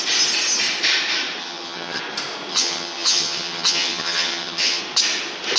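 YH-9800 coaxial cable stripping machine running, a steady mechanical noise with recurring hissy bursts, then five sharp metallic clacks in the second half as its mechanism cycles.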